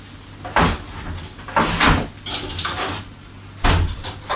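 Kitchen drawer being slid and items handled in it: a run of about five knocks and clunks, roughly one a second.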